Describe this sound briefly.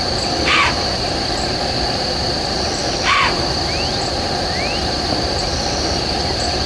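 A steady high-pitched insect drone.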